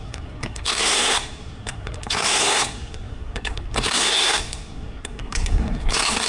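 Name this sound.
power drill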